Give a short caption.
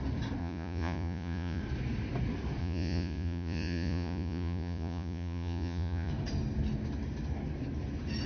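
Freight cars of a passing train rolling by: a steady rumble of steel wheels on the rails, with sharp clacks now and then as wheels cross rail joints.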